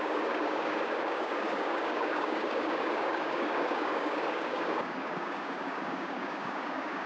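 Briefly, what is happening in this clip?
Shallow stream running over rocks, a steady rush of water.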